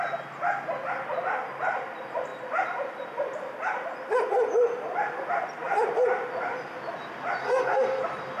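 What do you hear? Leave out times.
Shelter dogs barking, several at once with overlapping barks.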